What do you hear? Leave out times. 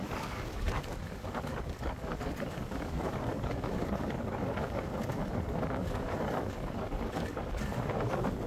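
Steady engine and road rumble inside a moving bus, with frequent small rattles.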